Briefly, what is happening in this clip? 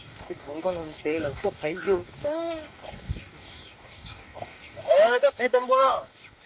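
Chickens clucking, with many short falling high-pitched peeps throughout.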